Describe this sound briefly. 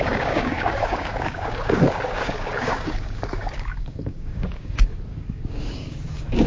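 Shallow water sloshing and splashing in irregular bursts as a small boat is pushed off the mud by someone wading beside it.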